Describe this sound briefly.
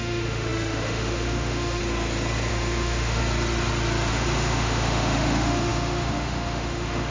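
Engine of a Scag V-Ride stand-on zero-turn mower running steadily as it pushes leaves, its pitch wavering slightly now and then.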